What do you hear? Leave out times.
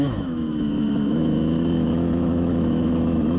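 Dirt bike engine running hard, its pitch rising and falling quickly as the throttle is worked, with long steady stretches at speed.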